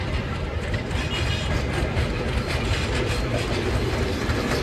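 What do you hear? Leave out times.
Diesel locomotives running past on the line, their engine rumble growing steadily louder as they draw near.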